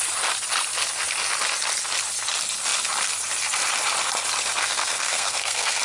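Water jet from a hose nozzle spraying a heap of sea snails and clams to wash them, with a continuous hiss and a dense, steady clatter of shells knocking together.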